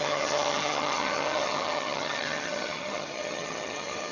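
Table saw running and ripping a narrow strip of wood, a steady whine over the cutting noise, slowly getting quieter as the cut goes on.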